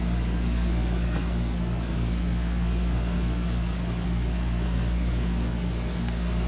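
A steady low hum with a regular pulsing flutter in it, unchanged throughout.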